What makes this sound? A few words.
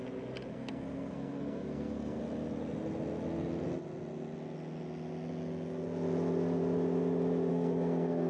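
diesel locomotive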